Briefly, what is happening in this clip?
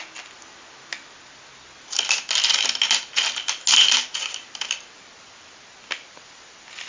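Irregular taps, clicks and rustles of hands handling a laminated activity binder and plastic bottle-cap number pieces.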